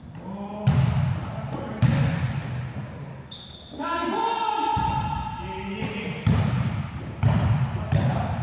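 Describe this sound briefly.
A basketball bouncing again and again on an indoor gym court, the sharp hits echoing around the large hall, with sneakers squeaking on the floor now and then.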